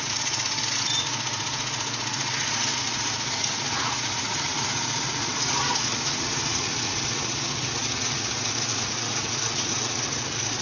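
Small gasoline engine of a Logmaster LM1 portable bandsaw mill running steadily under load as its band blade saws along a pine log.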